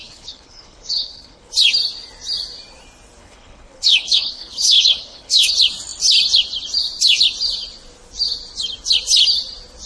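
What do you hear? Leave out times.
House sparrow chirping: quick runs of short, high cheeps.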